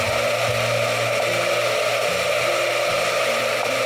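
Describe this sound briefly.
Food sizzling steadily in a pot.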